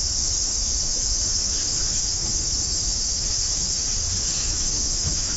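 Steady, high-pitched chorus of insects chirring.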